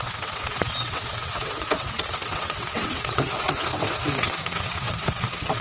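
Steady rain falling on open water and broad leaves: an even hiss thick with small, scattered drop ticks.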